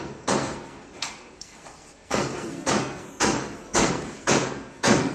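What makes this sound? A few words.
hammer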